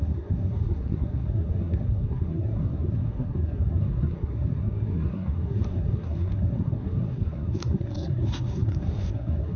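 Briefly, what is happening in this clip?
Low, steady rumble inside a car's cabin as it slows and comes to a stop, with light clicks scattered through.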